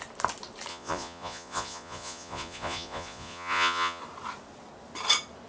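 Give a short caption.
A plastic bowl scraper working soft, sticky yeast dough and melted butter in a glass bowl, with irregular wet clicks and scrapes against the glass.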